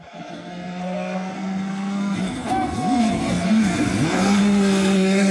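Rally car approaching flat out on a gravel stage, growing louder: its engine revs rise and fall through gear changes about halfway in, then hold steady at full throttle over the hiss of tyres on gravel.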